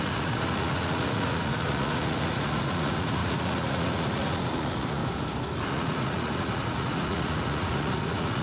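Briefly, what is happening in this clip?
Bus engine and road noise heard from inside the front cabin, running steadily at highway speed.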